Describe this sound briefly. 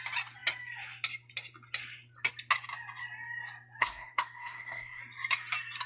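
Slurping and sipping udon noodles and broth from a bowl, with the chopsticks clicking against the bowl.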